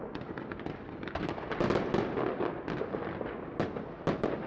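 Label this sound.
fireworks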